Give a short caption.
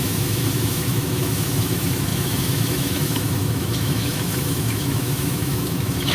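Beef broth poured steadily from a carton into a hot cast iron Dutch oven, the liquid splashing and sizzling as it hits the hot pan, over a steady low hum.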